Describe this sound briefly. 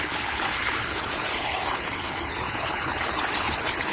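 Garden hose spray nozzle running steadily, the water splashing onto a wet cotton onesie and into a shallow plastic tub while the excess dye is rinsed out.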